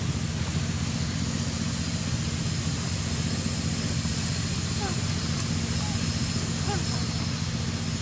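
A steady low droning hum under an even hiss, with a few faint short chirps about five to seven seconds in.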